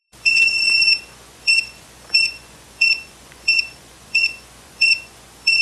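ENFORCER SK-1323/SK-2323 series access keypad beeping: a long beep, six short evenly spaced beeps and another long beep near the end, all on one high tone. The six beeps, one per digit, confirm that the master code length has been changed to 6 digits.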